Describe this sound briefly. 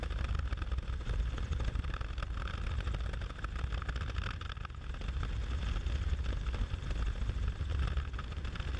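Helicopter in flight, heard from inside the cabin: a loud, steady drone of rotor and engine noise, heavy in the low end.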